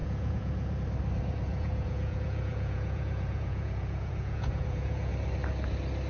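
The road sweeper's VM Motori four-cylinder diesel engine idling steadily, a low even rumble with a faint steady whine over it.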